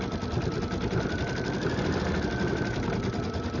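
Brother Essence embroidery machine stitching out a monogram at speed, a fast, even run of needle strokes.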